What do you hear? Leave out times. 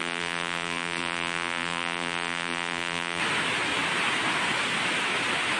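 Heavy rain pouring steadily, a dense even hiss, falling on the corrugated roof overhead and the waterlogged ground, with runoff streaming off the roof edge.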